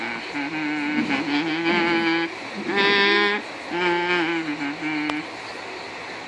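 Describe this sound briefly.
A person's voice imitating a steam engine's whistle: a series of held, steady 'ooh' hoots.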